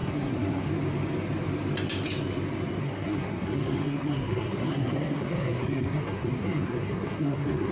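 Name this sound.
spatula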